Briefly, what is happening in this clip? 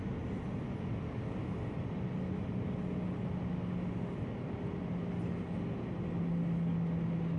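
Airbus A319 cabin noise on descent, heard from a window seat beside the engine: a steady dense rumble of engine and airflow.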